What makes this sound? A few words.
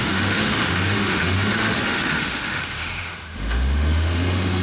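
harvesting machine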